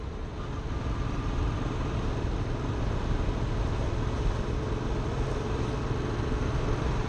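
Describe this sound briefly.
Yamaha FZ-07's parallel-twin engine on its stock exhaust, heard from the rider's seat over wind noise.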